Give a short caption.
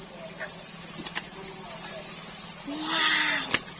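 A wooden stick pounding chili peppers and salt in a small ceramic bowl.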